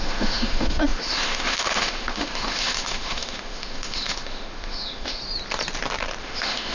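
Rustling and light knocks of a furled umbrella pushed up among a papaya tree's leaves and fruit, with short high bird chirps scattered through it.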